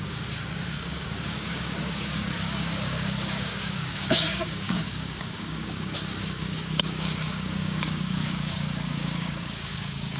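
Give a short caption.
A steady low motor hum.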